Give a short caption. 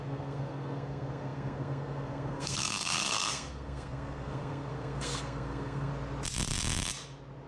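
MIG welder welding a steel foot plate onto an upright steel bar: several short, loud bursts of arc crackle.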